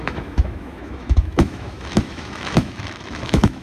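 Aerial firework shells bursting overhead: a string of sharp, irregularly spaced bangs, about nine in all, with several close together near the end.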